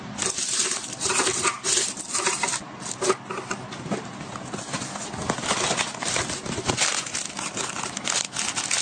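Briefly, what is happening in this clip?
Crinkling plastic candy wrappers and packaging handled by hand, with small clicks as individually wrapped chocolates are dropped into a clear acrylic bin. The crackle is dense and continuous.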